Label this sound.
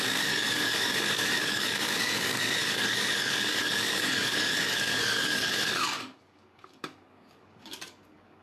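food chopper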